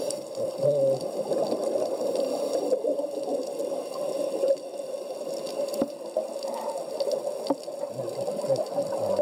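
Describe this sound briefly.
Underwater noise picked up by a camera in its waterproof housing: a steady rushing, bubbling water sound.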